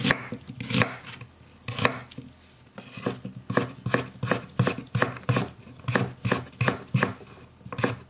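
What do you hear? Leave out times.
Kitchen knife slicing garlic cloves and a carrot on a wooden cutting board.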